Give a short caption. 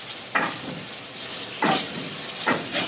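Austerity 0-6-0ST saddle-tank steam locomotives moving past at shunting pace, with steam hissing steadily.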